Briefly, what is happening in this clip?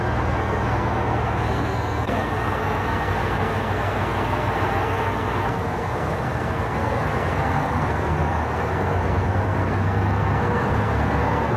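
Trains standing at a railway station platform, giving a steady mechanical hum with no distinct events.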